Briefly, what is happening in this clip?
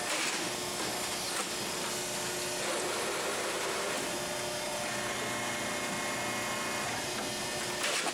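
Logemann 345-AT two-ram baler's hydraulic system running loudly under load, a steady pump whine whose pitch shifts a couple of times. A few sharp metallic clanks ring out over the noise.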